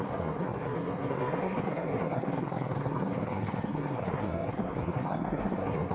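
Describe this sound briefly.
Go-kart running hard on an indoor track, heard from the driver's helmet: a continuous motor drone whose pitch rises and falls as the kart speeds up and slows for the corners.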